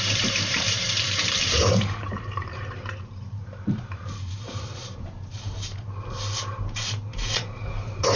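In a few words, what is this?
tap and razor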